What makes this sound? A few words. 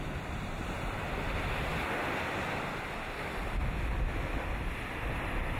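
wind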